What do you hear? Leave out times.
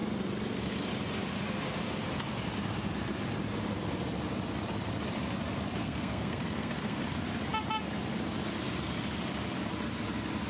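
Engines of a line of touring motorcycles running steadily as the bikes ride past one after another.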